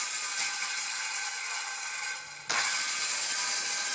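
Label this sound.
circular saw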